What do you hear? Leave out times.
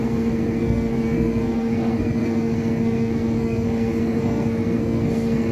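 Hong Kong Light Rail Phase III car running along the track: a steady rumble with a constant two-note electrical hum.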